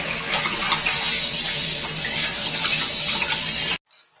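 Water from a kitchen sink's pull-down sprayer running onto a wet dog in a stainless steel sink. It is a steady spray that stops abruptly about four seconds in, followed by a few faint clicks.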